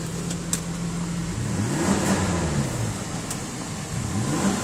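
2003 Ford Sport Trac's 4.0-litre V6 idling, then revved twice, its pitch rising and falling each time, about two and four seconds in, heard from inside the cab.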